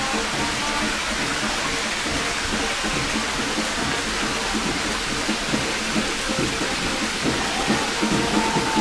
Madeira, north from Ribeira Brava - soccer match
while up high in the mountains i picked up sounds of cheering soccer fans coming for a very far away, reverberated off the cliffs.
Portugal